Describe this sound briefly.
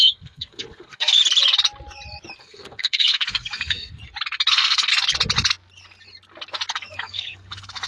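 A flock of budgerigars chattering, with rapid chirps, warbles and squawks in overlapping bursts while they feed, and a few low knocks among them.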